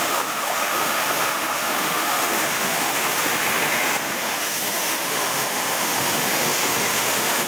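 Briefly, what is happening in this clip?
Hypertherm Powermax 1250 plasma torch cutting 1-inch steel plate at 80 amps: a loud, steady hiss with a crackling rumble.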